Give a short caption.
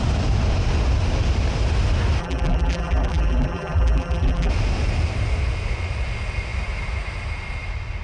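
N700-series Shinkansen trains passing at high speed.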